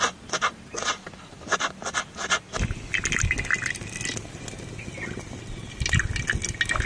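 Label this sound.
chopping and cooking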